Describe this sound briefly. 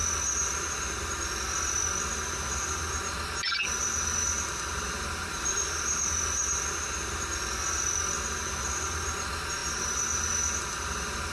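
Night-time insect ambience like chirping crickets.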